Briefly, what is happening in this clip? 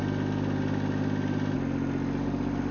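Kubota L2350 compact tractor's diesel engine running steadily.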